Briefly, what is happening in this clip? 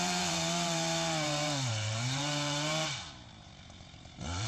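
Chainsaw cutting into a large tree trunk.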